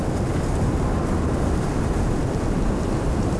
Berlin: Vermessungspunkt Maybachufer / Bürknerstraße - Klangvermessung Kreuzkölln ::: 31.01.2012 ::: 02:30